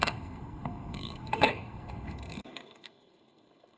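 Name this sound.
plastic parts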